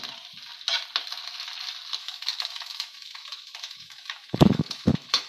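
Big onion chunks sizzling in hot ghee in a frying pan as they are stirred, with scattered knocks of the spatula on the pan; the loudest is a pair of thuds about four and a half seconds in.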